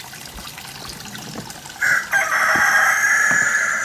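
A rooster crowing: a short note about two seconds in, then one long held call that stops near the end.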